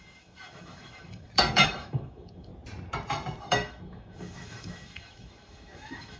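Crepe pans and utensils clanking and clinking on a gas stove: a quick pair of loud knocks about one and a half seconds in, then a few lighter clinks around three to four seconds.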